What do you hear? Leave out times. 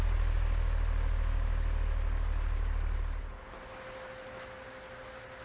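A pedestal fan converted to direct DC power is switched on with a couple of clicks and spins up: a humming tone rises and settles at a steady pitch over the rush of moving air.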